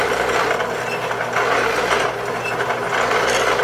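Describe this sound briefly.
Metal-cutting bandsaw running, its blade sawing through thick rusty steel plate: a steady motor hum under the rasp of the blade in the cut.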